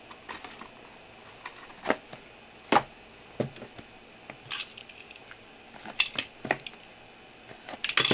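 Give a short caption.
Black cardboard trading-card boxes being handled and opened: scattered light taps, knocks and scrapes as boxes are picked up, set down and their lids lifted.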